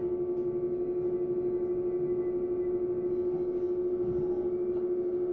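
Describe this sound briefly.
A steady electrical hum, a single even tone, from a Trolza-5265 Megapolis trolleybus while it stands nearly still, heard from inside the cabin.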